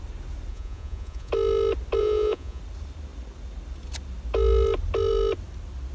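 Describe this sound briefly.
British telephone ringback tone from a phone on loudspeaker.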